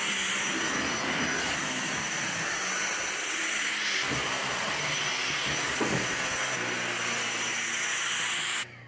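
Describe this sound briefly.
Dyson DC59 cordless stick vacuum running steadily with a high motor whine as it is pushed over the floor.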